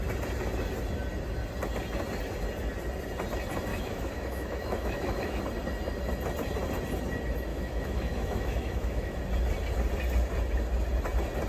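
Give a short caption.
Freight train of tank cars rolling past: a steady low rumble of wheels on rail with clickety-clack over the joints, and a faint steady high squeal.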